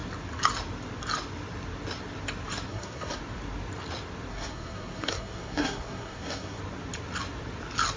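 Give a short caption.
Crunchy bites and chewing of a raw red mini sweet bell pepper.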